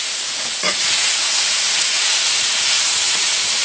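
Sliced onions and green and red bell peppers sizzling steadily in hot oil in a metal skillet as they are stirred with dry spices added to toast, with one sharp clack of the utensil against the pan a little under a second in.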